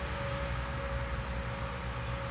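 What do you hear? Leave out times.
Massey Ferguson MF 260 Turbo tractor's diesel engine pulling a heavily loaded log trolley, running steadily under load.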